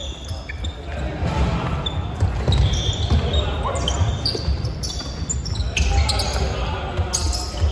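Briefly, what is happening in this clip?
Basketball game play in a large, echoing sports hall: the ball bouncing on the wooden court with sharp knocks here and there, short high squeaks of sneakers, and players' voices calling out.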